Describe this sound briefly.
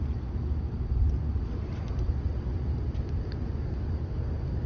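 Small craft scissors snipping through a thin paper napkin, a few faint scattered snips over a steady low room hum.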